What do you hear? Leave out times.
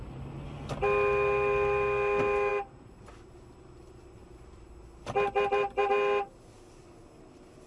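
Car horn.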